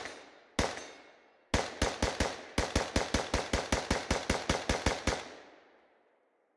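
Custom-built .223 AR-15 rifle being test-fired: two single shots, then a rapid string of about twenty shots at roughly six a second, with a brief pause partway through. The last report echoes and dies away.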